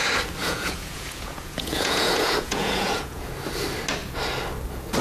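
A man's heavy breathing, muffled as he lies face down in a pillow under a blanket: a few ragged breaths about two seconds apart.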